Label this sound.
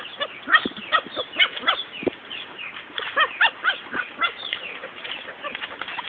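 dog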